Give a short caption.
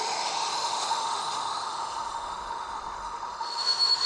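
Sound decoder in a TT-scale LVT 172 railbus model playing the railbus's diesel running sound through the model's small loudspeaker as it approaches, getting louder.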